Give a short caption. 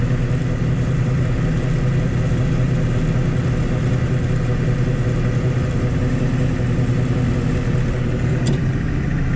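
Combine harvester running steadily under load while its unloading auger empties soybeans from the grain tank into a gravity wagon, heard from inside the cab.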